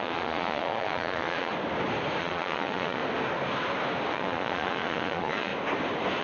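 Freight train of autorack cars rolling past at close range: a steady rushing noise of wheels on rail, with a few wheel clicks about five and a half seconds in.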